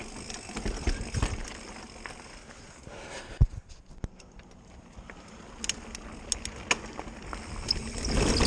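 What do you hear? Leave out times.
Mountain bike riding fast down a dirt trail: tyres rolling and crunching over dirt, with the bike rattling and clicking over bumps and wind rumbling on the action camera's microphone.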